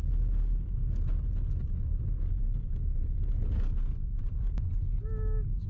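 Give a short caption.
Inside a car driving on a dirt road: a steady low rumble of tyres on gravel, with scattered knocks and clicks from stones and rattles.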